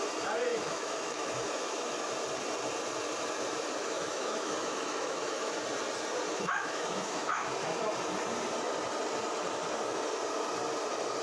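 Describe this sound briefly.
Handheld hair dryer blowing steadily on a dog's coat, a constant airy whoosh.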